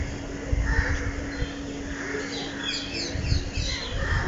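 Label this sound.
crow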